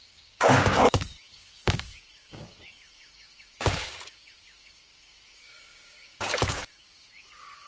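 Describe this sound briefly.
Several heavy, sudden thuds and impacts over a steady high hiss.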